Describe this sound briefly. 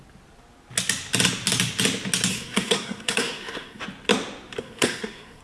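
Metal clicking and knocking as a Centurion tank's clutch assembly, hung on its lifting jig, is handled and moved.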